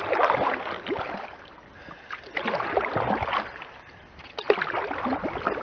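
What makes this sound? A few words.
kayak paddle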